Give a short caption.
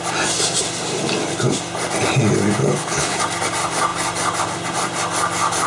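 Pastel pencil scratching across textured pastel paper in rapid short shading strokes.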